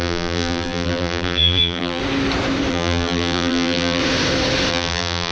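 A motor vehicle engine running steadily close by, its pitch drifting slightly upward, over a dense low rumble.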